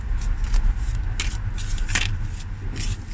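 Tarot cards being handled and shuffled: scattered light papery flicks and rustles over a steady low rumble.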